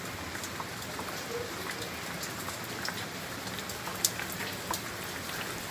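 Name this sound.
rain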